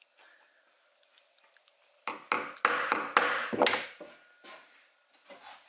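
Hammer tapping a makeshift hand punch through a sheet of paronite gasket material laid on a wooden block, knocking out a bolt hole. There are about seven quick sharp strikes beginning about one and a half seconds in, then a few fainter knocks near the end.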